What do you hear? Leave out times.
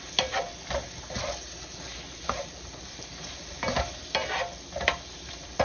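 Shrimp and minced garlic sizzling in butter in a frying pan, stirred with a wooden spoon that scrapes and taps the pan bottom again and again.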